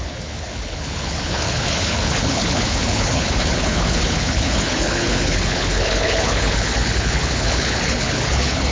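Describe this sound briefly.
Steady street noise.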